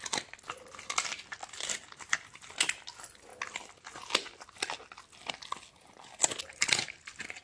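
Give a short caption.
Siberian husky chewing raw meat close to the microphone: wet chewing broken by frequent sharp, irregular crunches.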